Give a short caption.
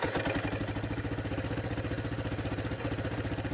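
ATV (quad) engine running at a steady speed, close to the camera.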